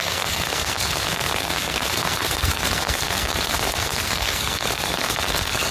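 Steady rain falling, a dense patter of individual drops.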